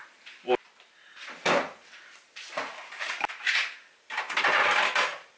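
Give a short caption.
Plates, a frying pan and utensils clinking and knocking on a kitchen counter in a series of short, separate clatters with a few sharp clicks.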